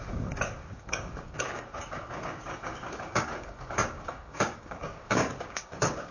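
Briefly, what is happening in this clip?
Pump paintball marker firing.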